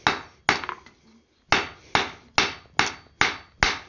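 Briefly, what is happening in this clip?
Hand hammer striking a hot railroad spike on an anvil, drawing out and evening the taper of the hook's spike.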